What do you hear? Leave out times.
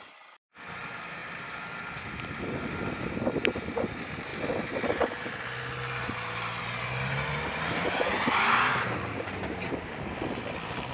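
Cummins R2.8 four-cylinder turbo-diesel in an early Ford Bronco, revving up and down as the truck drives and churns through deep snow. Tyre and snow noise runs under the engine.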